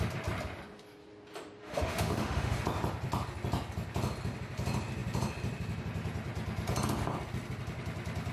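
Predator 212cc Ghost single-cylinder four-stroke kart engine, hard to start, pulled on its recoil starter and catching about two seconds in after 27 pulls, then running with a rapid, steady beat.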